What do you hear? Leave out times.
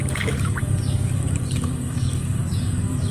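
A small climbing perch splashing and flicking at the water's surface as it is hooked and lifted out of the swamp pond.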